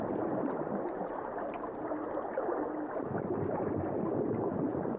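Underwater gurgling and bubbling from a scuba diver's exhaled air, as a steady dense rumble.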